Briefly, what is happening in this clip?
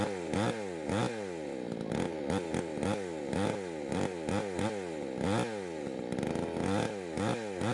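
New Oxford OXSW5800 two-stroke gasoline chainsaw running with no load while it warms up on its first start.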